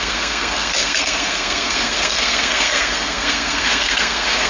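Steady rain falling on a wet concrete yard, with a few scattered sharp ticks and taps, the loudest about a second in.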